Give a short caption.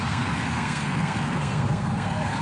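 Jet-engine golf cart's turbine running steadily as the cart drives along, a loud, even rushing noise with little change.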